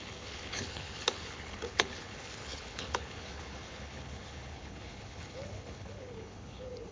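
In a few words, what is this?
frying vegetables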